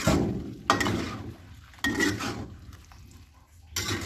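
Spatula scraping and turning a moist stir-fry of bitter melon and tempeh in a non-stick wok, four strokes about a second apart.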